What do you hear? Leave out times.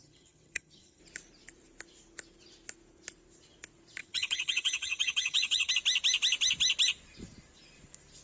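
Black-winged myna calling.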